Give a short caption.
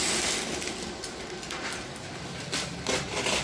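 Black plastic parcel wrapping being cut and pulled open.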